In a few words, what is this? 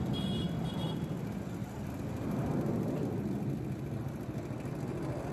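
rumble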